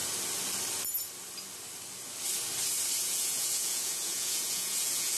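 Onions and chili powder sizzling in hot oil in a nonstick frying pan as they are stirred. There is a sharp knock about a second in, after which the sizzle drops for a second before rising again.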